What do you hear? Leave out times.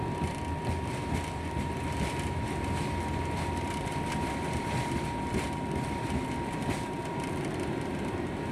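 Jet airliner cabin during takeoff: the engines run at takeoff power, a steady roar with a thin whine on top.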